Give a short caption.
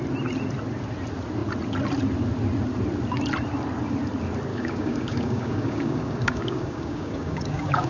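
Underwater ambience picked up by the camera underwater: a steady low rush of water with bubbling and scattered sharp clicks.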